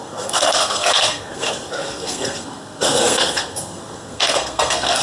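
Handling noise: a terracotta pot and its saucer knocking, clicking and scraping against each other in the hands, in three short bursts.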